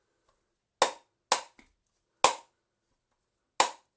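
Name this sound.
hammer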